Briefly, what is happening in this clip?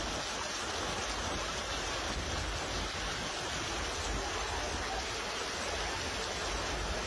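Heavy rain mixed with hail pouring down, a dense steady hiss of water striking the ground and the train, with a low rumble underneath.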